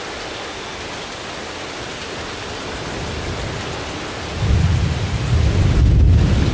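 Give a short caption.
Steady rain falling.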